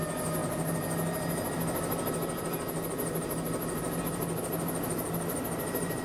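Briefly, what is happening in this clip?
Bell 206B-3 JetRanger's Allison 250 turbine engine and rotor running on the ground after start, heard from inside the cabin: a steady high turbine whine over a low hum.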